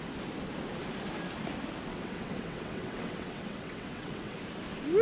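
Whitewater rapids rushing and churning around a kayak running through them. Near the end a person lets out a loud, rising whoop.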